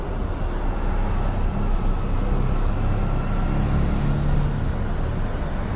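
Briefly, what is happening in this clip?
Car driving on a town street.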